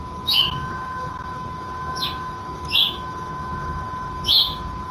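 Four short bird chirps, heard through a video call's microphone over a steady high whine.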